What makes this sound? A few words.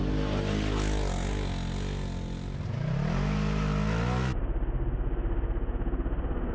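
UTV engine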